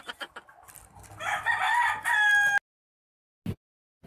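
A rooster crowing once: a call of about a second and a half that ends on a held, steady note and cuts off suddenly.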